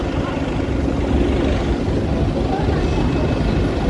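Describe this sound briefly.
Low, steady running of a London double-decker bus standing at a stop, under busy street noise and people talking.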